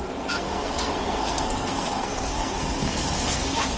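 Steady low rumble of an idling vehicle with street ambience, heard from inside a stopped car, with a few faint clicks.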